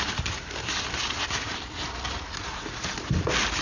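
Fabric of a nylon drawstring bag rustling and its cord rubbing as hands loosen the drawstring, with faint crinkles throughout and a soft thump near the end.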